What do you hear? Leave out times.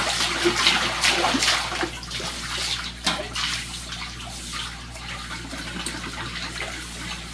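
Stainless steel bowls being washed by hand in a large steel basin of water: water sloshing.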